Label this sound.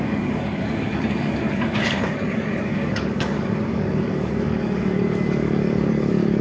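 engine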